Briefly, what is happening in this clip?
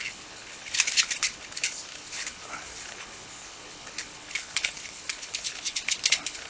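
Tibetan mastiff puppy's claws clicking and tapping on a hard wooden floor as it steps and turns about, in irregular clusters of sharp ticks.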